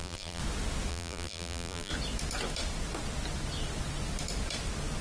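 About a dozen irregular clicks and taps of a computer keyboard and mouse, hotkeys and buttons pressed while editing a 3D mesh.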